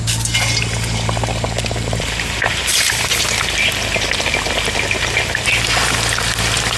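Batter-coated egg halves deep-frying in hot oil in an iron wok: a sizzle with scattered sharp crackles and pops, the loudest spitting burst about three seconds in, over a steady low hum.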